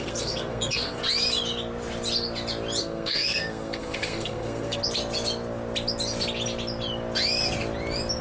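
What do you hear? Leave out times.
European goldfinches calling and twittering: a busy run of short high chirps with repeated rising call notes. A steady low hum runs underneath.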